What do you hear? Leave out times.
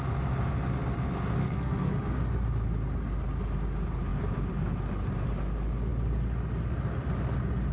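Light aircraft's engine running steadily at low power, heard as a loud, even drone inside the cockpit while the aircraft taxis after landing.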